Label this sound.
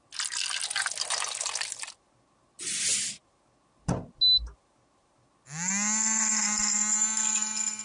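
electric grinder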